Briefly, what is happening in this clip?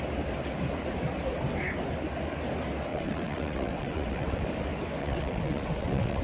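Fast-flowing water in a town waterway, rushing steadily.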